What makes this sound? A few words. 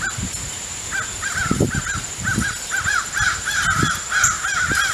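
crow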